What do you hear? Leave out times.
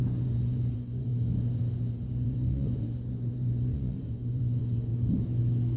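Steady low hum on two even tones, with faint scattered clicks and knocks from handling the camera.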